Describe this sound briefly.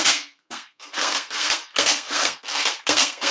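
Nerf foam-dart blasters being fired as fast as possible, giving rapid sharp clicking shots. There are two long runs of shots in quick succession.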